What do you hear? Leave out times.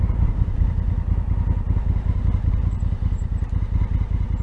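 Honda Africa Twin's parallel-twin engine, fitted with a modified exhaust, running as the bike rolls off and slows.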